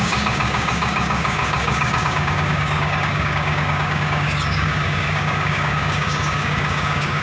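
Diesel engine of a homemade ledok dump truck idling steadily.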